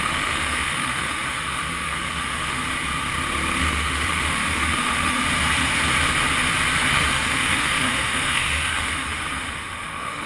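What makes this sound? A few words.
dirt bike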